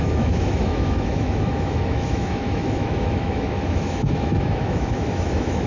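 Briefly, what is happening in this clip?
A steady low rumble of airport ramp noise with a faint steady whine, punctured by a few sharp bangs of distant fireworks.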